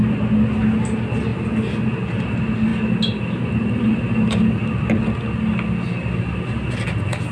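A steady low hum with a thin high tone over it, and a couple of light clicks a little past halfway through.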